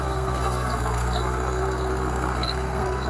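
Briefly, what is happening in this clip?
Heavy diesel earthmoving machinery running steadily, with a quick, regular light ticking or clatter over the engine.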